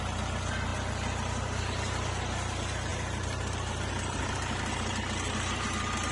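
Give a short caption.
Kubota DC-70G crawler combine harvester's diesel engine running steadily.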